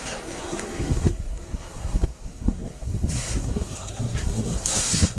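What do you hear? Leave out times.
Indistinct voices of people talking in the background, over low rumble from wind and handling on a handheld camera's microphone.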